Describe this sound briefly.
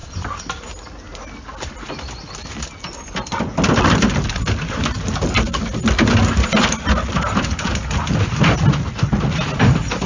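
Footsteps of a person and dogs on a wooden boardwalk.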